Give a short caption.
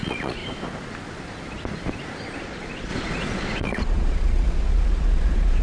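Outdoor woodland ambience with small birds chirping in short high calls and a few sharp clicks.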